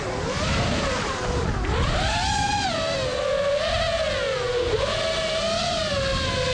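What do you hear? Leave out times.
FPV quadcopter's motors and propellers whining, the pitch rising and falling with the throttle.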